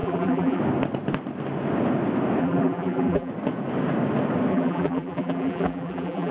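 Distant fireworks going off: scattered sharp pops and cracks, several close together a little past the middle, over a loud, steady rushing background noise.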